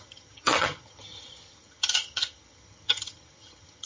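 Scattered sharp metallic clicks and clinks of a ratchet and hex socket being handled and fitted onto a bolt on top of the engine, about five in all, the loudest about a second in.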